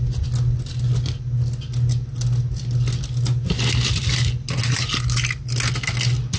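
Costume jewelry clicking and rattling as hands sort through a heap of beaded necklaces, chains and metal pieces: a run of small irregular clinks, busiest from about four seconds in.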